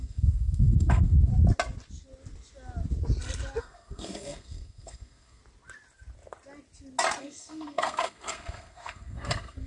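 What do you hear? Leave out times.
Livestock bleating, a few wavering calls and one long falling call, over low gusts of wind rumbling on the microphone.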